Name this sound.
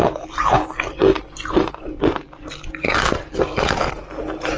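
ice crunching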